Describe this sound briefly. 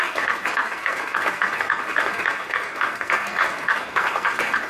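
Audience applauding.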